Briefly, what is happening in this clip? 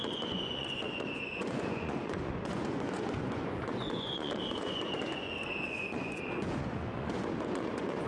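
Aerial fireworks display: a continuous dense crackling and popping of bursting shells and fountains.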